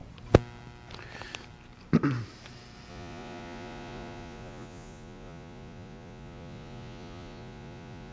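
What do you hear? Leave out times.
A dry-erase marker briefly squeaking and tapping on a whiteboard.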